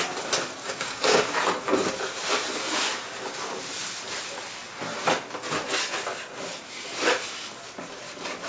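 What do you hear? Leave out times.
Cardboard shipping box being handled and opened by hand: scraping and rustling of cardboard.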